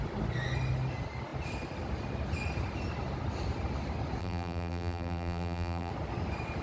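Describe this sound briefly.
Freight train of covered hopper cars rolling through a rail yard, its wheels rumbling on the rails.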